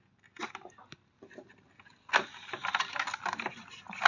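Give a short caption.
Hard plastic chassis parts of an Ecovacs Ozmo 950 robot vacuum clicking, scraping and rattling as they are pressed and fitted together by hand.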